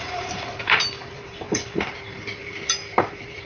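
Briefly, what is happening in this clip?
Knives and forks clinking and scraping on dinner plates: a few scattered sharp clinks, over a faint steady hum.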